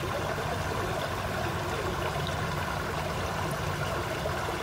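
A shallow creek running steadily over rocks.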